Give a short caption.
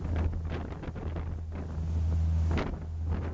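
A river sightseeing boat's engine running with a steady low hum while under way. Wind buffets the microphone in gusts, over the rush of the boat's wake.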